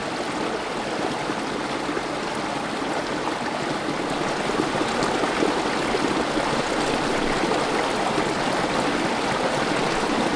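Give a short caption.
A small creek's water trickling and splashing steadily over a rock ledge in a low cascade. It grows somewhat louder.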